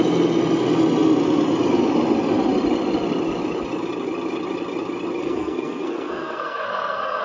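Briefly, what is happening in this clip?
Radio-controlled model construction machinery running with a steady, slightly wavering hum of motors and drive.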